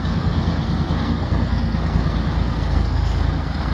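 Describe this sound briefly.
MCW Metrorider minibus's diesel engine running steadily as the bus is driven slowly across the shed.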